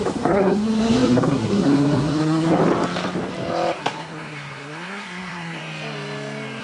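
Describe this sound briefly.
Opel Corsa slalom car's engine revving hard and lifting off again and again between cones, its pitch climbing and dropping several times.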